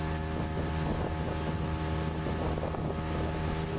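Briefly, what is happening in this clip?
Speedboat's outboard motor running steadily at cruising speed, with water rushing past the hull and wind on the microphone.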